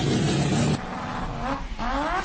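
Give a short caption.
Mazda 20B three-rotor turbocharged rotary engine revving hard, its pitch sweeping up and down. Later comes a string of short, sharp revs, each rising quickly in pitch.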